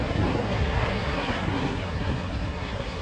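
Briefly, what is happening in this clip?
Sea surf breaking and washing over the boulders of a rock jetty, with wind buffeting the microphone.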